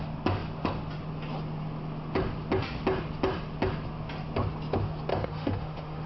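Rubber mallet tapping evenly around a Ford Focus SVT Getrag transmission's bell housing, about two to three blows a second, to break the housing free of the case.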